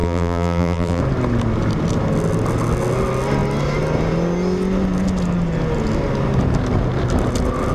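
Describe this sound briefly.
A car's engine heard from inside the cabin while lapping a race circuit, its pitch climbing under acceleration and dropping as the driver slows for corners, several times over.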